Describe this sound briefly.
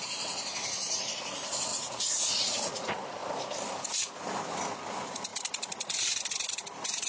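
Compressed air hissing from a truck's air system while its compressor is tested, over steady mechanical noise.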